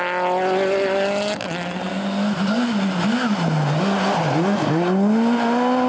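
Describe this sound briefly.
Rally cars racing past one after another, among them a Mini John Cooper Works S2000 and a Ford Fiesta RRC. Each engine's pitch climbs and drops repeatedly through gear changes and lifts.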